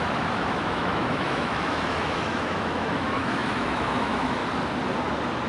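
Steady traffic noise from a line of team cars of a cycling race caravan driving past close by, one after another.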